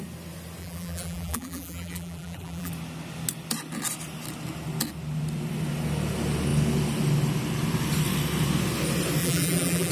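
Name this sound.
motor hum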